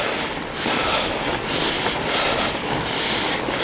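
A fat-bike rider breathing hard and rhythmically while pedalling, about one breath in or out every two-thirds of a second, over steady tyre noise from riding on packed snow.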